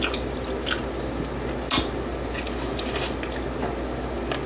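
Close mouth sounds of someone chewing and gnawing grilled barbecue jerk neck bones held in the fingers: soft wet smacks and small clicks, with one sharp loud click a little under two seconds in.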